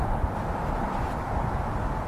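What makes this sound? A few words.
fishing cast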